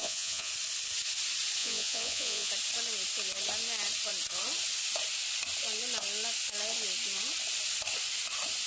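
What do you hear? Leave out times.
Diced chow chow (chayote) stir-frying in oil in an aluminium kadai: a steady sizzle, with a metal spatula scraping and clicking against the pan as the pieces are stirred.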